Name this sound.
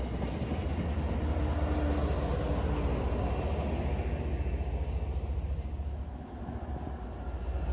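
train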